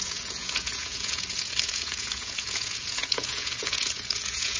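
Sliced pork sizzling in hot fat in a frying pan, a steady crackling hiss. A few light clicks come from metal tongs touching the pan as the meat is turned.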